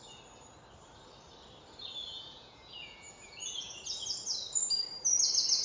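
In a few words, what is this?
bird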